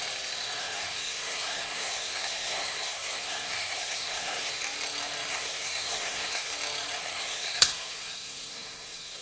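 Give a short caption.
Fort Wayne "Wood System" antique hanging electric fan with an AC brush-type motor.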